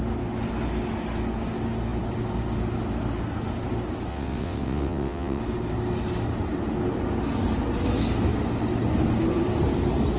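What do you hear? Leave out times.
JR West 221 series electric train pulling away from a station platform. Its motor and gear whine rises slowly in pitch as it gathers speed, with clicks of wheels passing over rail joints.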